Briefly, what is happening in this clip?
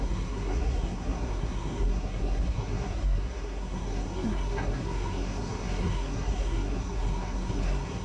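Mini jet boat's engine idling steadily, with a deep rumble and a constant hum.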